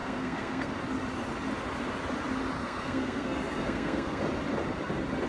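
Amtrak passenger cars, a Viewliner sleeper and a baggage car, rolling past as the train departs: the steady noise of steel wheels running on the rails.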